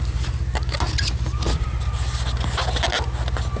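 Tape and a rubber balloon being handled as the balloon is taped to a drinking straw: scattered short clicks and rubs, over a steady low hum.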